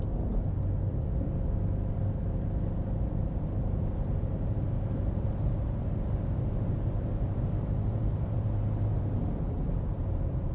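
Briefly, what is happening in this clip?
In-cabin sound of a 2001 Citroën Berlingo's 1.9 turbo-diesel four-cylinder at motorway speed: steady engine drone with road and wind noise. Scattered sharp clicks and knocks come through while it swerves through lane changes.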